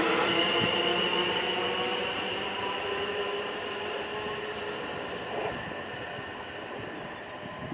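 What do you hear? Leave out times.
South Western Railway Class 444 Desiro electric multiple unit running away: a whine of several steady tones over its running noise on the rails, fading steadily as it recedes.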